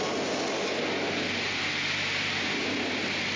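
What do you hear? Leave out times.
Double-blade circular sawmill running, its two saw blades cutting a spruce log as the carriages feed it past the cutting head.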